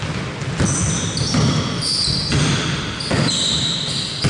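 Basketball game on a court: a ball bouncing on the floor a few times, with short high-pitched sneaker squeaks.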